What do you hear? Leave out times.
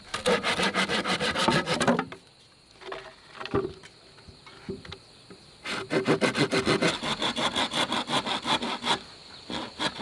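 Hand saw cutting through a green bamboo pole in quick back-and-forth strokes.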